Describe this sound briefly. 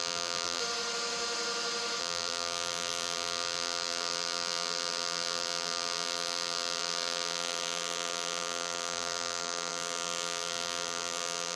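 Wood lathe running with a steady whine while a rotary sanding disc on a handheld tool hisses against a spinning resin egg.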